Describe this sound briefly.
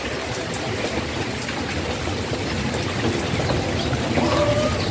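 Light rain falling steadily, with a low rumble underneath and scattered faint ticks.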